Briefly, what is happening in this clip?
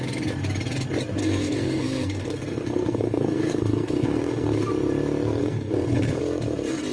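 Dirt bike engine revving up and down under riding load, with rattling and clatter.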